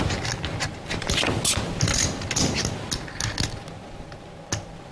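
Poker chips clicking together in quick runs of small, sharp clicks, thinning out to a few single clicks near the end.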